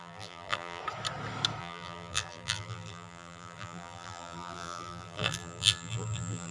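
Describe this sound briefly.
Irregular metallic clicks and clinks of an open-end wrench and loose bolts as a water pump is unbolted and lifted off an engine.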